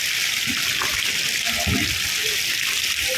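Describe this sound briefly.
Light rain falling steadily: an even hiss of fine raindrops with many small ticks.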